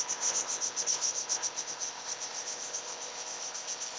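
Felt-tip magic marker scribbled rapidly back and forth on a colouring-book page: a rhythmic scratchy rubbing at about eight strokes a second, easing a little after about two seconds in.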